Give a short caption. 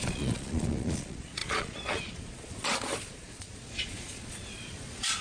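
Small wood campfire crackling and popping.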